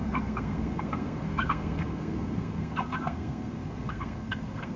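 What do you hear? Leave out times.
Dry-erase marker squeaking on a whiteboard in short, scattered strokes as text is written, over a steady low room hum.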